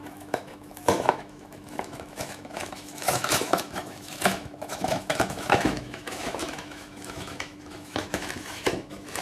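Small cardboard model-kit box opened by hand: the card flap scraped and torn open, then irregular rustling and clicks as the plastic-bagged parts are slid out.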